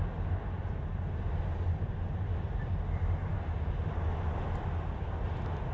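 Union Pacific autorack freight cars rolling past: a steady, low rumble of the passing train.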